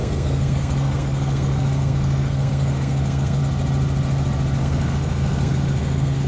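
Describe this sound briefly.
Helicopter in flight heard from inside the cabin: a loud, steady drone of engine and rotor.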